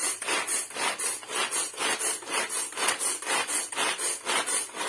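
Hand-pulled cord food chopper worked fast, about three pulls a second: a repeated zipping rasp as the cord is drawn out and recoils and the blades spin through onion, garlic and ginger, chopping them fine.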